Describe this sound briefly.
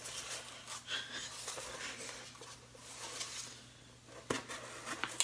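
A package being cut open and handled with a small folding knife: scraping and rustling, with a few sharp clicks.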